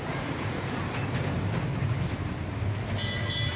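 Ride-on kiddie train rumbling along its track, heard from inside the car. The rumble grows louder as it picks up speed, and a high ringing tone sounds briefly near the end.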